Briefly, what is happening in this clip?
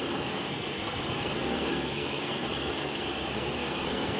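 Radio-controlled model excavator and bulldozer running, their motors whining with the pitch rising and falling as they work.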